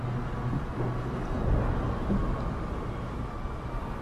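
Steady low rumbling noise.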